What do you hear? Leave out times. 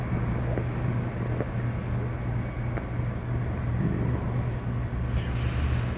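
A man drawing on a cigar and blowing out the smoke: soft puffing and breathing.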